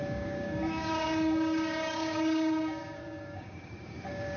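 A railway locomotive horn sounds one long blast of about two and a half seconds, starting about half a second in. Before and after it, a level-crossing warning alarm plays an alternating two-note signal: the crossing is closed for an approaching train.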